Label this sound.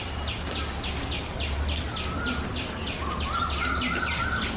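bird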